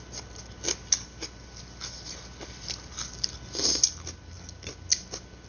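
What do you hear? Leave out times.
Mouth sounds of a person eating corn fried rice.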